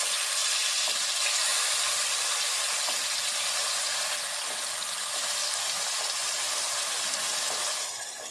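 Wet ground masala paste sizzling in hot oil in a kadhai as it is spooned in, a loud steady hiss that dies down about seven and a half seconds in.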